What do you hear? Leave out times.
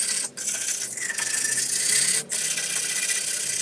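Hollowing tool cutting inside a spinning algarrobo wood vase on a lathe, a steady loud hiss of wood being shaved.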